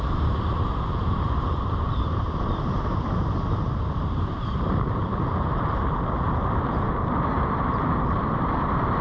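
Steady wind buffeting the microphone over the wash of breaking surf, a loud, constant rumble.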